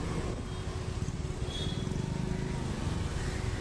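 Riding a motor scooter through town traffic: a steady engine-and-road rumble with street traffic around.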